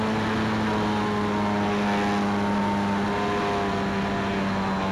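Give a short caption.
Brushless electric motor and propeller of a Multiplex FunCub RC plane in flight, picked up by a camera on the wing: a loud steady whine over rushing air.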